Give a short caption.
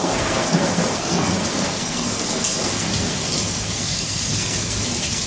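Thunderstorm field recording played from a 1956 vinyl record.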